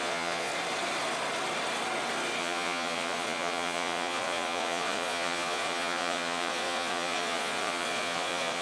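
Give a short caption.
Simplicity Legacy garden tractor engine running steadily under way.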